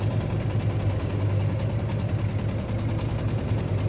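Boat engine running steadily, a low, even drone.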